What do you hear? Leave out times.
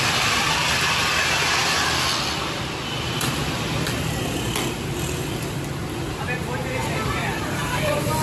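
Bare-foot taekwondo kicks slapping a handheld paddle kick pad, sharp single smacks coming in quick runs of about three. Underneath is a steady background of noise and voices.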